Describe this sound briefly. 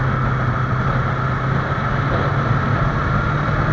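Yamaha YZF-R25's 249 cc parallel-twin engine running steadily under way in slow city traffic, its note changing little, with road and wind noise.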